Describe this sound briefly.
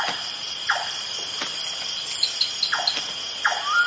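Night-time insect chorus, crickets trilling steadily at a high pitch, cut by about five short, sharp calls that sweep downward in pitch.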